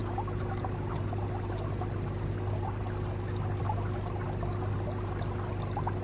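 Aquarium water circulating: a steady pouring, trickling splash of water over a constant low pump hum.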